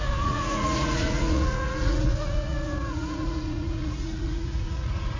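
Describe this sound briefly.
Small electric RC helicopter, a YXZNRC F09 Black Hawk, running in flight.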